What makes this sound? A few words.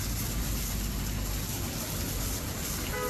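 traffic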